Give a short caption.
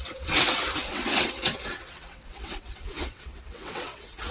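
Wrapping material rustling and crinkling in irregular spells as hands unwrap a doll.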